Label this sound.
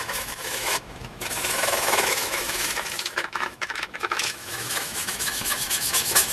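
scrubbing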